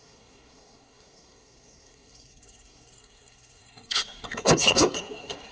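Loud rustling and scraping of a phone being handled, rubbing against fingers and clothing, from about four seconds in for a second and a half. Behind it, insects keep up a steady pulsing chirp.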